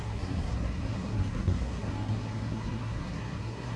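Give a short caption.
Car driving.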